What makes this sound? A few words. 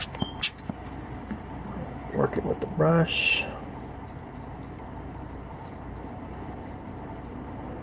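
air blower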